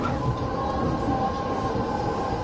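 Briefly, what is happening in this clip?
Kintetsu express train's steel wheels squealing against the rail on a curve, a loud high wavering tone over the steady running rumble of the train.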